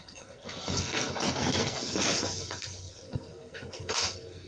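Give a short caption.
Plastic parts of a GI Joe Classified HasLab Dragonfly toy helicopter being handled and fitted together during assembly.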